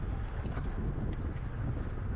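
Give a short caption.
Steady wind rush buffeting a racing cyclist's camera microphone at speed, with road noise underneath.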